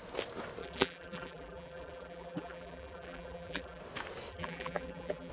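About half a dozen light, sharp clicks and taps, scattered irregularly, from small items being handled by hand.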